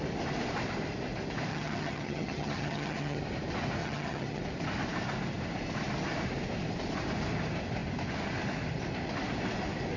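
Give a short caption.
CSX coal train of steel hopper cars rolling past close by.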